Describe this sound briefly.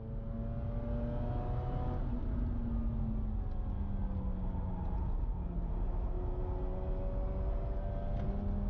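Mazda RX-8's twin-rotor Wankel rotary engine, heard from inside the cabin while driven hard, its pitch climbing and dropping back several times over loud road and tyre noise.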